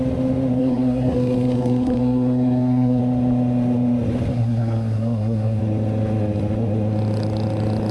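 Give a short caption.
Kawasaki Ninja ZX-4RR's inline-four engine running through an SC Project exhaust while riding.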